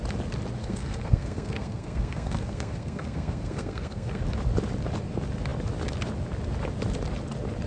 Soundscapes > Urban
walking as a group at campus, recorded with a Samsung Galaxy a55.
footsteps, walking, traffic